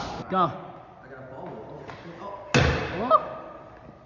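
A single loud slam about three-quarters of the way through, sharp at the onset and dying away quickly in the echo of a large indoor hall, the sound of a hard landing. A shout of "Go!" comes near the start and a short cry right after the slam.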